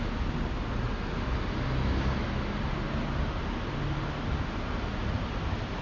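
Steady low vehicle-engine rumble under a constant hiss of noise, with no sudden sounds.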